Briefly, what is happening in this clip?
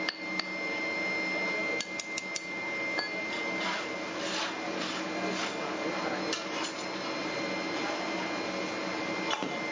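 Metal tools tapping and clinking on a steel moulding flask as sand moulds are worked for casting.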